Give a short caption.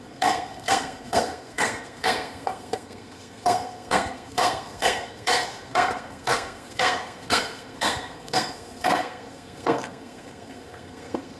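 Combat knife chopping into a wooden 2x4.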